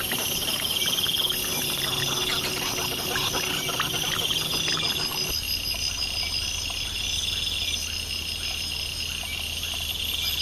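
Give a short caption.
Crickets chirping in steady, evenly repeating trills, with scattered soft crunching and rustling as wild boars and piglets root and feed on the ground. The background shifts abruptly a few times where separate trail-camera clips are joined.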